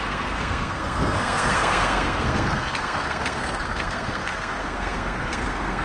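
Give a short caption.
Road traffic on a busy street: cars and trucks passing one after another over a steady hum of running engines.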